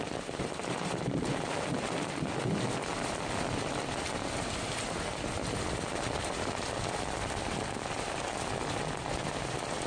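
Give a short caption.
Heavy rain falling steadily on a village path, roofs and plants.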